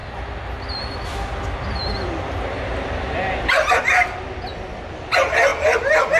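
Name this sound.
dog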